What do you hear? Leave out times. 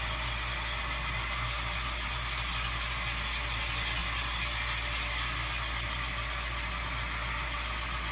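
HO scale model diesel locomotive's sound decoder playing a steady diesel engine sound through its small speakers, over the rolling rumble of a long train of model intermodal cars on the track.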